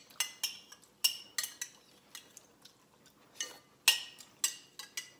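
Metal spoon clinking and scraping against a ceramic bowl while eating, a dozen or so short, ringing clinks at an uneven pace, the loudest about three and a half seconds in.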